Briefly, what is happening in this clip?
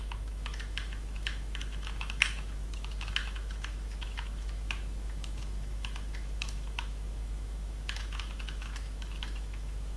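Typing on a computer keyboard.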